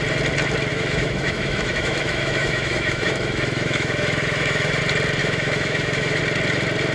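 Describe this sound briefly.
Quarter midget race car's small single-cylinder engine running steadily, heard from on board the car as it drives around the track.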